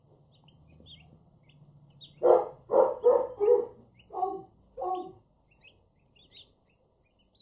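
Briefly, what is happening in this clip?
Turkey poults peeping with short, high chirps throughout, and four bursts of louder, lower calls in quick series.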